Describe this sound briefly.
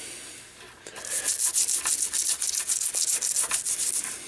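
A toothbrush scrubbing hand cleaner into a black control knob: rapid back-and-forth bristle strokes with a bright, scratchy hiss.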